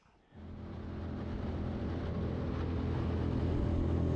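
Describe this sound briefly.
Propane-fuelled Tohatsu outboard motor running steadily as the jon boat travels at speed.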